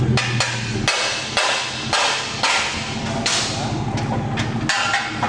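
A hammer striking, about a dozen sharp blows at uneven intervals, some ringing on briefly.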